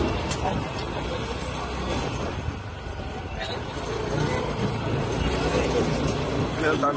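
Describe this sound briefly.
Busy city street ambience: a steady rumble of road traffic under passing voices.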